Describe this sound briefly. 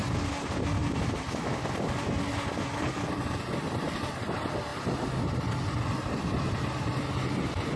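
Diesel engines of Caterpillar hydraulic excavators and a bulldozer working dirt.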